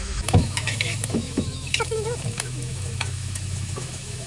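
Roti-making sounds: irregular light slaps and clicks as chapati dough is patted flat between the palms and a metal utensil taps a steel frying pan. A low steady hum starts about half a second in.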